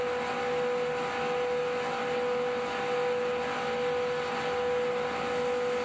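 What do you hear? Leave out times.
165-ton air-cooled chiller with a twin-screw R134a compressor running, giving a steady high whine over constant machine noise.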